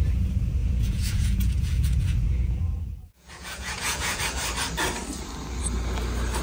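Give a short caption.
Chef's knife sawing through raw chicken breast, the blade scraping the plastic cutting board in runs of quick strokes. Before it, a steady low rumble inside a car cabin.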